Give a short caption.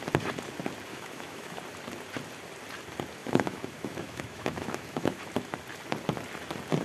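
Heavy rain falling steadily, with many irregular sharp taps of large drops landing close by.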